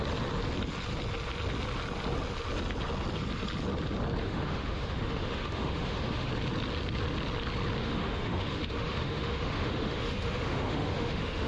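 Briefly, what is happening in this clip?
Steady travel noise of riding along a road, mostly rushing noise with one constant humming tone held at the same pitch.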